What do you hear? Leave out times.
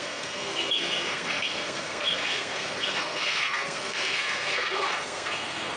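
Steady street traffic noise with several short high-pitched beeps, like vehicle horn toots.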